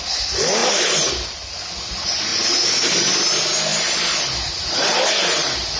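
Engine running on a Holley two-barrel marine carburetor with no dyno load, revved by hand: a quick rev about a second in and another near the end, dropping back to a steady run between them. The rebuilt carburetor runs well.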